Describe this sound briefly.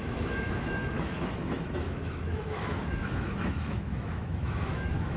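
Double-stack intermodal container train's loaded well cars rolling past close by: a steady, loud rumble of steel wheels on the rails, with a thin high tone coming and going over it.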